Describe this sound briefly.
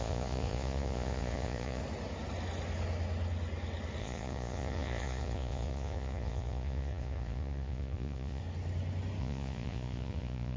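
Diesel train engine running with a steady low drone as the train pulls away down the line.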